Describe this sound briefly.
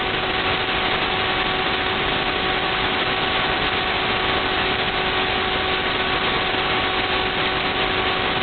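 Steady static hiss with a few faint, unchanging hum tones and no other event: noise on the audio channel of an analog FPV video link, with no motor sound.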